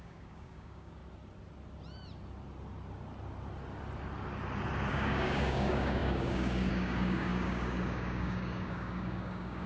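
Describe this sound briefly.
A road vehicle passing.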